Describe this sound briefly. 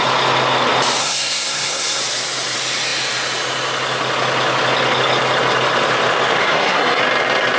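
1992 Mack RD600 dump truck's EM6-300 diesel engine running.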